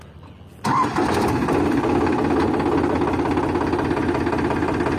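A Powertrac tractor's diesel engine starting up: it catches abruptly about a second in and settles into a steady, rhythmic idle.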